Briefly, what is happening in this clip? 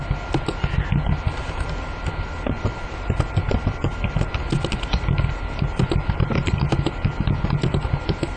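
Computer keyboard keys and mouse buttons clicking in irregular runs of taps, faint, over a steady low electrical hum.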